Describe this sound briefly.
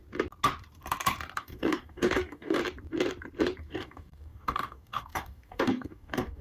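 Lump chalk being chewed close to the microphone.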